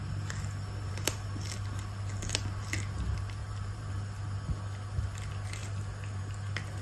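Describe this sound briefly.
Chihuahua chewing and tugging at a cabbage leaf: faint, scattered wet crunches and clicks.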